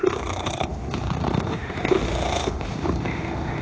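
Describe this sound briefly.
Long-haired cat purring loudly: a steady low rumble while it is stroked.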